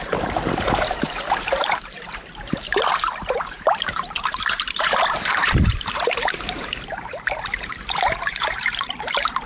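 Shallow creek water splashing and trickling close by in small irregular splashes, as a small hooked brown trout is brought in on a fly rod. A dull thump about five and a half seconds in.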